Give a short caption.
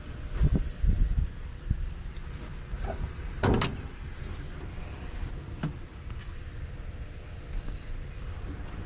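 Walking and handling noise outdoors.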